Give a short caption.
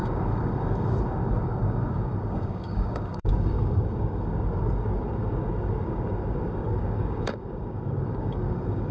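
Car cabin noise while driving: a steady low rumble of engine and tyres on the road. A few sharp clicks cut through it.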